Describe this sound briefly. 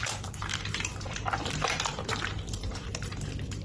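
Slime being squished and worked by hand, giving many irregular wet clicks, pops and crackles, over a faint steady low hum.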